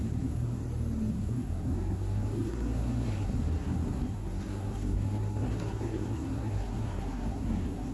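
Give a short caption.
Diesel engine of a single-deck bus heard from inside the passenger saloon as it drives along, its pitch rising and dropping back in steps several times as it speeds up and changes gear. A few brief knocks or rattles are heard along the way.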